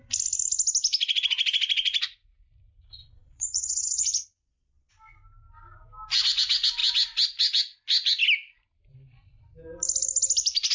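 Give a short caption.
Songbird singing loud phrases of rapid chattering notes, many sweeping down in pitch, about ten phrases with short pauses between them.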